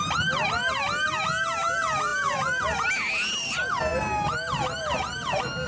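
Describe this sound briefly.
Fire department vehicle sirens in yelp mode, several overlapping.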